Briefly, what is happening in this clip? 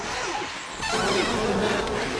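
Electric whirring of a humanoid robot's servo motors as it moves.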